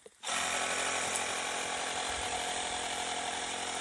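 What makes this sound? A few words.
air compressor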